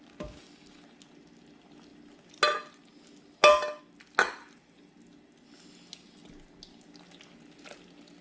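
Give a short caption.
Metal tongs clinking against the ceramic crock-pot insert and a plate while a cooked beef roast is lifted out of its juices.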